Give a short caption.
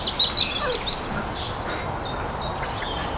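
A chef's knife cutting on a wooden cutting board: single, evenly spaced cuts through pickled cucumbers.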